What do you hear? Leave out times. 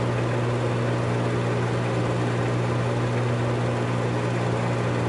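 Film projector running.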